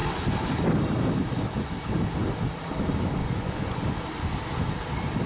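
A passenger train hauled by an E656 electric locomotive rolls away along the track, giving a steady low rumble of wheels on rails.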